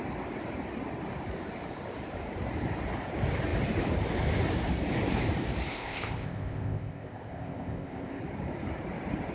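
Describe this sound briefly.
Heavy ocean surf breaking against a rock riprap seawall, a continuous roar of churning water.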